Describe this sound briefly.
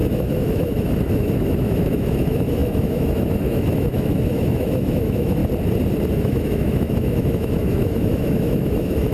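Mid-year Porsche 911 cruising at highway speed.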